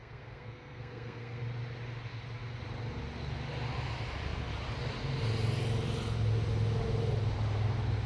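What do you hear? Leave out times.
Road traffic passing close by.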